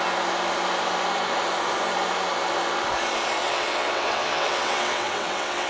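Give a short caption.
Royal 884 upright vacuum cleaner running steadily as it is pushed over carpet: an even rush of airflow with a steady motor hum.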